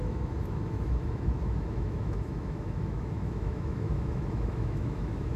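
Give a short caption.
Airbus A220-100 heard from the cabin at takeoff thrust: its Pratt & Whitney PW1500G geared turbofans run steadily with a deep rumble and a steady high hum as the jet lifts off and climbs.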